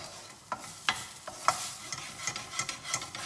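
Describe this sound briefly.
Wooden spoon stirring and scraping grated coconut and rice being roasted in a frying pan, with frequent irregular knocks of the spoon against the pan over a faint sizzle.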